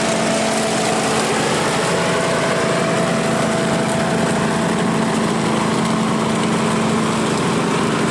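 Small engine of a riding lawn tractor towing a leaf vacuum cart, running steadily with a constant hum. It cuts off suddenly near the end.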